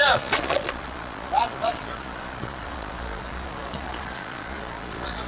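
Two sharp knocks a little under half a second in, a football being kicked, over a steady low rumble of outdoor background noise.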